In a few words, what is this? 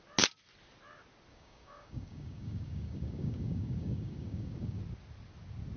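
air rifle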